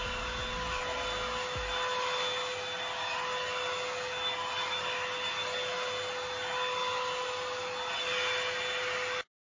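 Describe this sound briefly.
Revlon blow dryer brush running, a steady motor whine over a rush of air.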